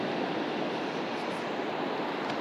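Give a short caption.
Ocean surf washing in over shallow sand: a steady rush of breaking waves and foam, strong enough to push against a beach cart.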